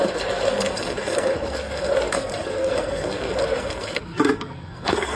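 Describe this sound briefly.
Traditional ice-cream churn turning steadily in its ice-and-salt freezer with a rhythmic mechanical whirr, the custard-apple ice cream mix inside already largely set.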